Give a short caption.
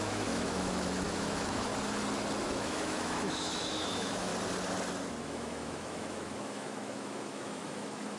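Fast mountain stream water rushing over rocks in a steady rush.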